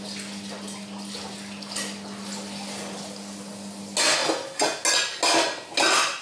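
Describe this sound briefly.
Dishwashing at a kitchen sink: dishes, cutlery and metal pots clatter, with loud clangs as pots are set down.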